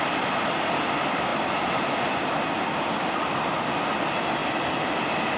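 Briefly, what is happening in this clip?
Freight train of open coal gondola wagons rolling past, wheels clattering steadily over the rail joints.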